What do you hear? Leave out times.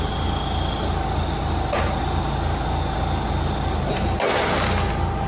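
A forklift runs steadily while it lifts a truck frame on a chain.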